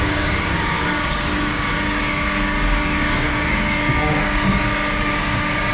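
Diesel fuel-injection pump test bench running steadily: an even machine drone with constant steady tones, the pump being run to check its pressure.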